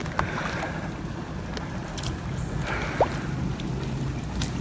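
Kayak paddling through floodwater: paddle strokes dipping and splashing, with water dripping and lapping against the hull and a few small knocks.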